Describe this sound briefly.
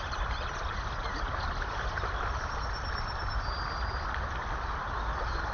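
River water rushing steadily past the bank, under a constant low rumble, with a few faint, short, high bird chirps.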